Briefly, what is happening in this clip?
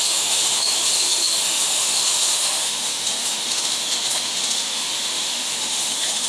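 Large-scale model train running along an overhead shelf track.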